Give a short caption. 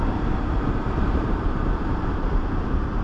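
2013 Honda XRE300's single-cylinder engine running steadily at cruising speed, under a constant rush of wind on the microphone.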